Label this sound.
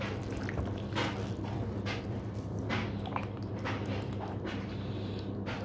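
dripping water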